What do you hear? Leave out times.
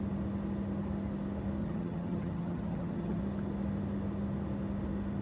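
Steady low machine hum over constant room noise.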